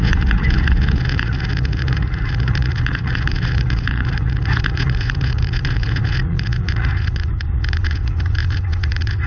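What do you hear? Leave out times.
Side-by-side UTV engine running at a steady drone while driving a rough trail, heard from inside the cab, with constant small rattles and knocks from the vehicle body.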